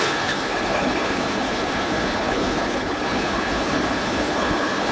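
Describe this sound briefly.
1950s SIP Hydroptic No 6 jig borer running a face mill at about 130 RPM on a light skim cut across a steel plate: a steady machining noise of spindle drive and inserts cutting steel.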